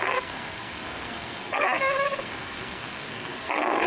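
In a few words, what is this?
puppy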